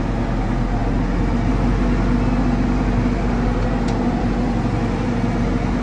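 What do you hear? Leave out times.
JCB 4CX backhoe loader's diesel engine running steadily while the machine works, with a few short clicks or knocks.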